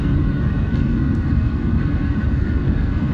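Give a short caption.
Jet airliner's turbofan engines at climb power during the climb after takeoff, heard inside the cabin over the wing. It is a steady, loud low rumble with a constant high whine of several tones.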